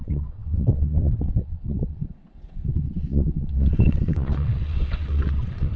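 Wind buffeting the microphone, an uneven low rumble with a brief lull about two and a half seconds in.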